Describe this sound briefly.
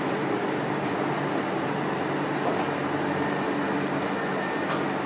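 Double-deck TER electric train standing at the platform, its ventilation and auxiliary equipment humming steadily.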